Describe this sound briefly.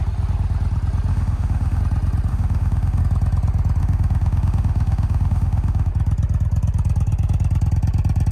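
2014 Yamaha Bolt's air-cooled 942 cc V-twin idling steadily in neutral.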